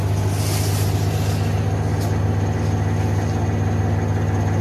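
Electric oven running with a steady low hum from its fan while it bakes.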